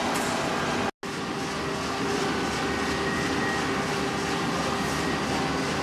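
Funicular haul cable running over the rollers between the rails, a steady even hum with a low steady tone running through it. Just over half a second in, the sound breaks off for a moment and resumes.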